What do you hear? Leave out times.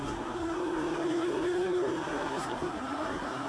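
Car engine running.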